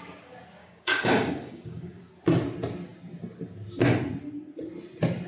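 Four sharp knocks, about a second and a half apart, as a metal bench scraper cuts a log of bread dough in two against the counter.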